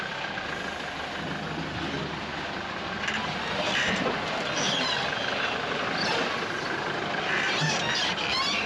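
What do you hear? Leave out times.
Toyota HiLux four-wheel drive driving slowly toward the camera through a sandy cutting.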